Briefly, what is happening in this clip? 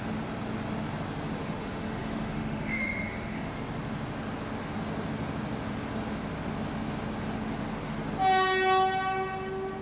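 Diesel passenger train standing at the platform, its engines idling with a steady low hum.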